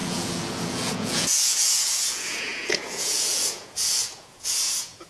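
A cloth wiping the bare sheet-metal van floor, then from about one and a half seconds in, spray adhesive hissing onto Minicell foam strips in a series of short bursts.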